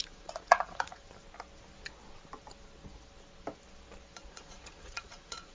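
A person chewing a large dumpling close to the microphone: a scatter of soft, wet mouth clicks and smacks, with a sharper click about half a second in.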